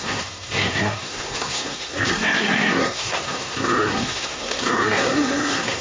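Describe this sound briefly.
Pigs eating fresh grass and leafy greens: continual crunching, chewing and rustling of foliage.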